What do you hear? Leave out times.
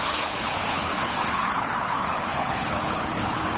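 Airbus A330 jet engines running loud and steady.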